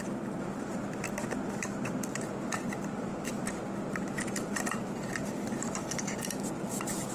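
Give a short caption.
Scattered small plastic clicks and knocks as a circuit board is worked loose and pulled out of a USB hub's plastic housing, over a steady low hum.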